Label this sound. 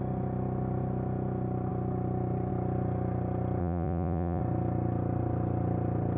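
vehicle engine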